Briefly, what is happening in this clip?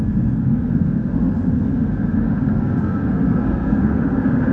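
Underground metro train approaching through the tunnel: a steady low rumble that grows louder.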